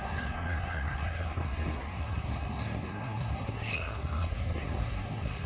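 Outdoor ambience: a steady low rumble, with a steady faint high-pitched hum and a few faint bird calls scattered through it.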